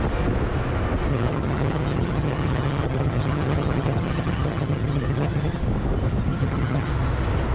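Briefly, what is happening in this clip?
A moving local bus heard from inside its cabin: a steady engine drone with road noise and wind.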